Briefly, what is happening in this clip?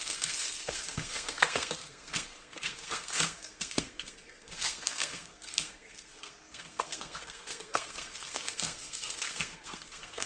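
Plastic wrap being torn and crinkled off a cardboard trading-card hobby box.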